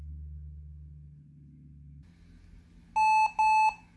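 Lenovo ThinkPad T440p's built-in beeper giving two short, identical beeps near the end, its boot-time fan error warning: the cooling fan has died and the laptop refuses to start.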